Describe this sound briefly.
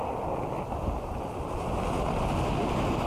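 Wind rushing over an action camera's microphone during a snowboard run, mixed with the board sliding and scraping over packed snow.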